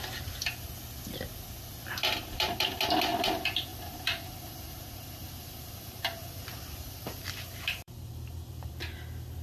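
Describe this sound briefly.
Rosette cookie batter frying in hot oil: scattered crackles and pops.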